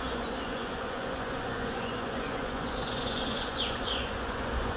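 Steady hum of many honey bees on an opened hive and a brood frame held up out of it.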